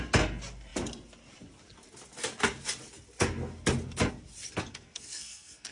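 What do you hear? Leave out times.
KitchenAid washing machine's top cover panel being pressed down by hand and popped into its retaining tabs: a series of irregular knocks, clunks and snaps.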